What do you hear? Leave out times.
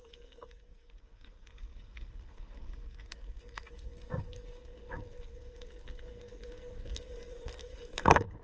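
Underwater sound through a speargun-mounted camera's housing.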